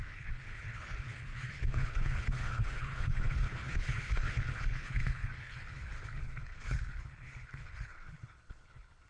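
Skis hissing and scraping over packed snow during a downhill run, with wind rumbling and knocking on the microphone. Both die down near the end as the skier slows to a stop.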